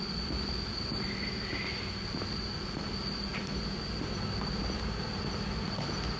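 An insect trilling on one unbroken high pitch, with faint footsteps at a walking pace and one sharper tap near the end.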